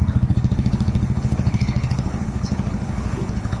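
A small engine idling nearby with a rapid, even throb that eases off a little toward the end.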